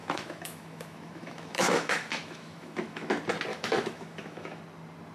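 Two cardboard suitcase-style keepsake boxes with metal handles and clasps being handled, giving clicks, knocks and light metal rattles. The loudest clatter comes about two seconds in, followed by a run of lighter clicks.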